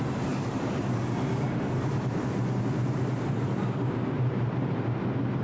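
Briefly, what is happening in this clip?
New York City subway 4 express train pulling into the station.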